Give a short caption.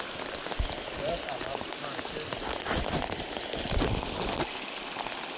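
Steady rain falling on the river and the surrounding rocks, a fine even hiss over the flowing water, with scattered close drop ticks.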